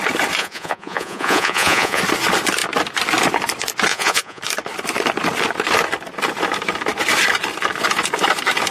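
Cardboard box and plastic tray being opened and handled as a corded hair trimmer is unpacked: irregular rustling, scraping and clicking.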